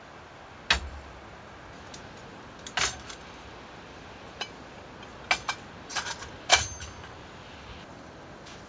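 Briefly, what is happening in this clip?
Metal camping gear, lanterns and a folding stove, being handled and set down on a slatted wooden table: a dozen or so scattered clinks and knocks.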